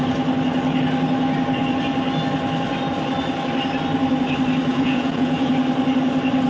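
Steady low machine hum at a constant pitch, with a faint click near the end.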